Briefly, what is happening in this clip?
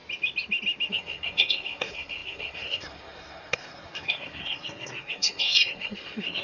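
Four-to-five-day-old songbird nestlings begging in the nest.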